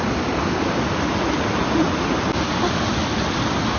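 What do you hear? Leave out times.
Steady rush of river water flowing over a concrete ledge.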